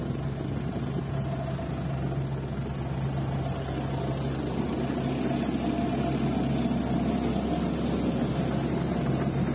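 Isuzu dump truck's turbo diesel engine running hard under load, with the Hitachi excavator's diesel running alongside, as the excavator bucket pushes the loaded truck out of the mud. The engine sound is steady and grows somewhat louder in the second half.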